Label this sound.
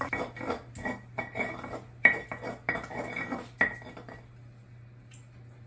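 dishes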